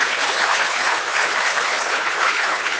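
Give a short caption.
An audience in a lecture hall applauding, many hands clapping steadily.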